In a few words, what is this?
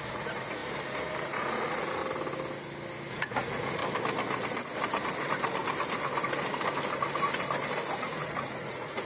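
bulldozer engine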